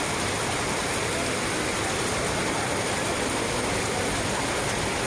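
Heavy rain pouring onto a flooded street and parked cars, a steady, even hiss.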